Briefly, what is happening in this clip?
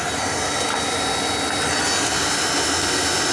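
Oil-fired boiler's burner running steadily, a constant rushing noise.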